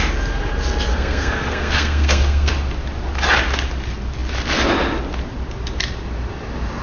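Revolver being handled in the hands, giving a few scattered metallic clicks, over a steady low hum.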